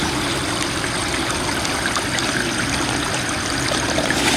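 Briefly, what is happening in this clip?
Outdoor ambience of people talking at a distance, with water trickling in a small stream.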